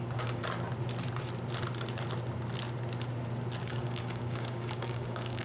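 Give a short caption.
A silicone spatula scraping thick pound-cake batter out of a glass bowl and spreading it in a parchment-lined glass loaf pan.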